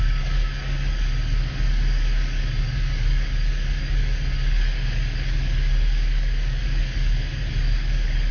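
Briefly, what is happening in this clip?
Helicopter turbine and rotor running steadily, heard from inside the cabin with the side door open.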